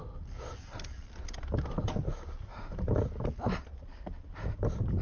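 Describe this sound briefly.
Mountain bike riding down a dirt singletrack: the chain and frame clatter over bumps and the tyres rumble on the dirt, with wind buffeting the camera microphone.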